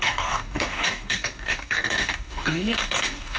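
Porcelain dishes clinking and knocking against each other and the table as they are handled and set down by hand, in a run of quick irregular chinks.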